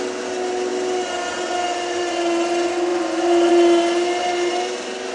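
Electric winch motor pulling a car shell in by its cable with a steady whine. About two and a half seconds in it grows louder and dips in pitch for a second or so, then picks up again.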